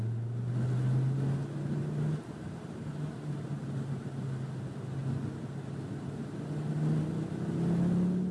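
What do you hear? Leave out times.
A Volvo V50 T5's turbocharged 2.5-litre five-cylinder engine pulling hard on track.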